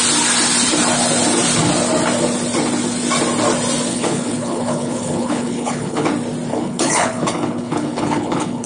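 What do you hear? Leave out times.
Water hitting hot oil and onion masala in a pan sizzles loudly.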